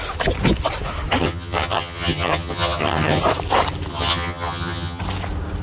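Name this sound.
footsteps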